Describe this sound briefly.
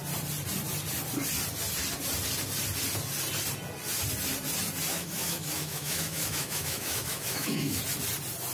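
A chalkboard being wiped with a blackboard duster.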